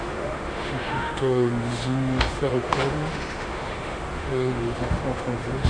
Sur un banc près de l'église d'Anglefort sonnerie de 18h, au loin un stade de skateboard et l'usine Ferropem .
France métropolitaine, France, 11 September 2019, 18:00